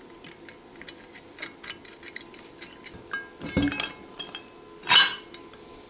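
Steel rods and pulley flanges of a home-made roller assembly clinking lightly as they are handled on a steel bench, then a few knocks about four seconds in and one loud sharp metal clank about a second later.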